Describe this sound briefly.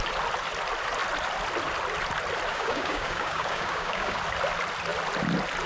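A creek running steadily: an even rushing hiss of flowing water, with a few soft low thumps.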